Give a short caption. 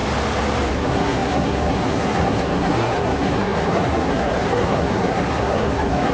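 Water rushing steadily over a concrete river weir.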